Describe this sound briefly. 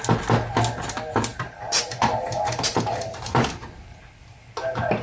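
Short spritzes of DeoxIT D5 contact cleaner from an aerosol can through its red extension straw, sprayed into a radio's tone potentiometers, mixed with clicks and taps as the controls and circuit board are handled.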